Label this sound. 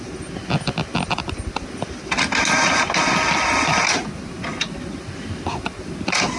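printer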